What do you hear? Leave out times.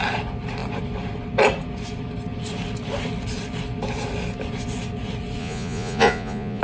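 Chef's knife striking a plastic cutting board while slicing carrot sticks into julienne.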